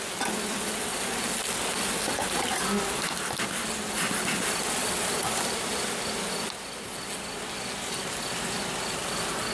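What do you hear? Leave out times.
Honeybees buzzing steadily over an open hive, with scattered clicks and knocks of the wooden frames being handled.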